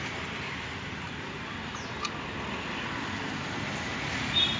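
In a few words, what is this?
traffic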